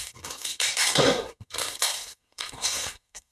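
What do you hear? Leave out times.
Tape-wrapped cardboard parcel being worked open by hand.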